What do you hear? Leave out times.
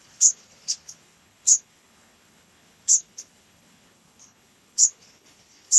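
Male olive-backed sunbird calling.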